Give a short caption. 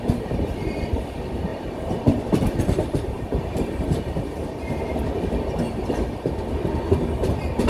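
Passenger express train's coach wheels rolling on the rails: a steady rumble with irregular clicks and clacks from rail joints, heard from the moving coach.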